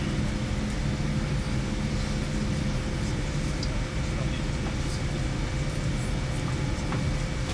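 Cabin noise inside a Boeing 787-9 taxiing with its GEnx-1B engines at idle: a steady low rumble with a thin steady tone above it.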